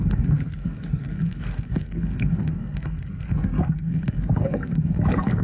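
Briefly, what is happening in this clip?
Water sloshing at the surface.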